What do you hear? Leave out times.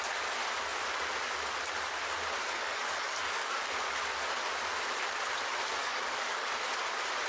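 Steady rain falling on a perspex shed roof: a dense, even patter with individual drops ticking sharply through it.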